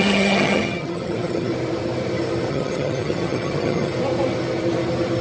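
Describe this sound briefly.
A workshop machine's electric motor running steadily with a held whine.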